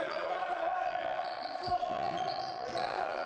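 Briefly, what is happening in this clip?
Live basketball play on a hardwood gym floor: a ball dribbling and bouncing, sneakers squeaking, and players' voices calling out, all echoing in a large, mostly empty gym.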